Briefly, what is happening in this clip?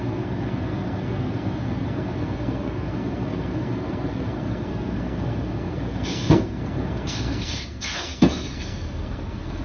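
CNG front-loader garbage truck (Autocar ACX / Heil Odyssey) running steadily with its engine and hydraulics while the Curotto Can is worked.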